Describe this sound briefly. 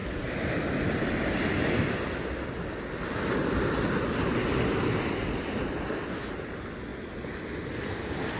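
Ocean surf breaking and washing up a sandy beach, swelling and fading with each wave.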